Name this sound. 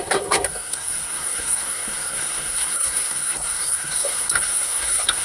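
stirring pot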